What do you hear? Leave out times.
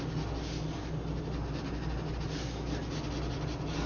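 Graphite pencil scratching on drawing paper in quick, irregular strokes of sketching and shading, over a steady low room hum.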